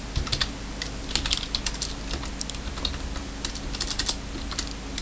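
Typing on a computer keyboard: quick, irregular keystrokes over a steady low hum.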